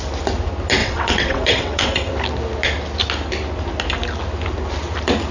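Metal forks clicking and scraping against plates as chowmein noodles are twirled and eaten, with chewing between the clicks. The sharp clicks come irregularly, several in a cluster in the first half and one more near the end.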